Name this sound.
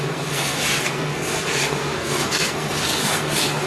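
knife chopping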